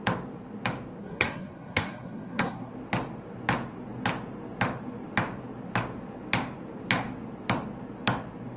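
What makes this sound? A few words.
hammer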